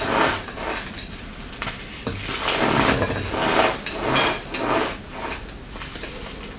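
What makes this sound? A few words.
cornstarch paste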